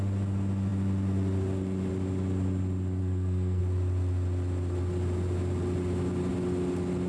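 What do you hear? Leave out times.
Cabin drone of a DHC8-Q400's twin turboprop engines and propellers in climb, heard from inside the cabin: a steady low hum of several held tones.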